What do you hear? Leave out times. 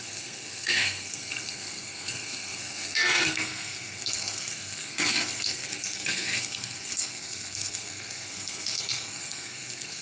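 Batter-coated paneer bread pakoras sizzling steadily as they deep-fry in hot oil in an aluminium kadai.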